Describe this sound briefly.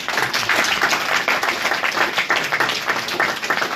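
A roomful of people applauding: many hands clapping in a dense, steady patter that starts suddenly.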